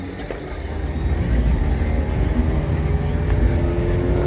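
A vehicle engine running. Its low rumble grows louder over the first couple of seconds and then holds, rising slowly in pitch.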